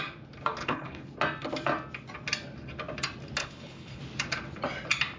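Irregular metallic clicks and clinks of a 3/8-inch torque wrench and socket working a mounting bolt on a steel running-board bracket, in short clusters of quick ratcheting clicks.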